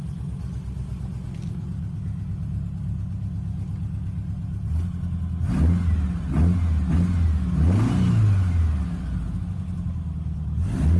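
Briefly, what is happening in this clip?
Air-cooled Volkswagen flat-four with twin carburettors in a Baja Bug, running on a short exhaust.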